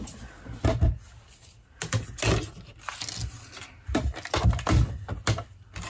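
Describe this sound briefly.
A series of sharp knocks and clicks as a Mini Stampin' Cut & Emboss die-cutting machine and its clear plastic cutting plates are set down and handled on a cutting mat, with card stock shuffled between.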